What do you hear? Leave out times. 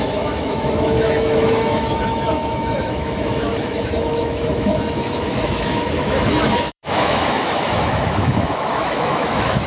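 Passenger train running at speed, heard through an open window: a steady rumble and rattle of the wheels on the track.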